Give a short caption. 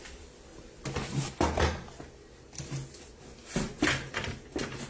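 Scattered knocks and clicks.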